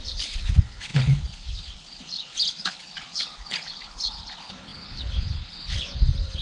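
Birds chirping over low rumbles and a few scattered knocks as a road bike is wheeled over and lifted onto a repair stand.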